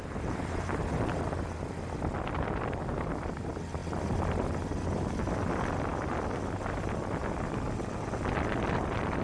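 A 1992 Kawasaki Zephyr 550's air-cooled inline-four engine running steadily while riding, with wind noise on the bike-mounted microphone.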